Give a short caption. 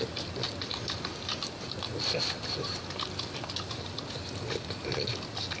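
French bulldog licking and chewing ice cream from a cone: a steady, irregular run of small wet licking and smacking sounds.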